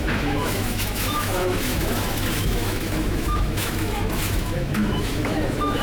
Walk through a busy supermarket.
MixPre 6 II with 2 x MKH 8020s